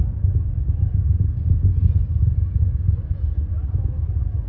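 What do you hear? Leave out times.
A steady low rumble with faint voices in the background.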